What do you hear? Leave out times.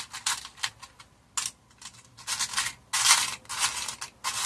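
Clear plastic compartment organizer boxes of small gems and embellishments being handled: bursts of rattling and clicking as the boxes are moved and rummaged through, growing sparser.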